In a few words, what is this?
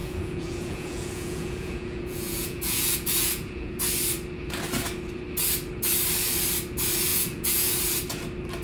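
spray can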